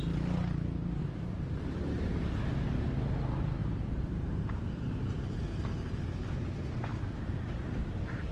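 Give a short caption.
City street traffic: motorbike and car engines running, with a steady low engine hum throughout.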